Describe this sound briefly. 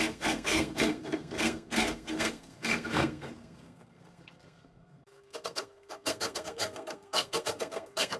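Cordless DeWalt XR combi drill with a flat wood bit boring into the edge of a wooden door, a rapid rasping chatter of the bit cutting wood.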